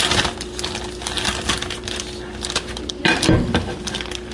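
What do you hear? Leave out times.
Plastic marshmallow bag crinkling and rustling as marshmallows are dropped a few at a time into a pot.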